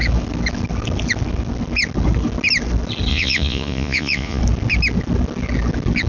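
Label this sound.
robin nestlings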